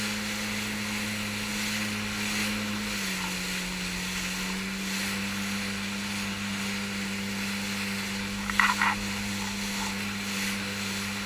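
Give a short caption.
Watercraft engine running at steady speed, with wind and water rushing.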